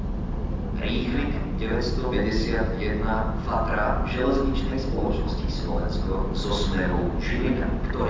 Železničná, Vrútky, Slovakia - Activity at Vrútky Train Station
A short clip capturing activity at Vrútky train station. Trains passing and stopping at the station, automated PA announcements, diesel enging idling, diesel locomotive passing.
Stredné Slovensko, Slovensko, 7 November 2020, ~13:00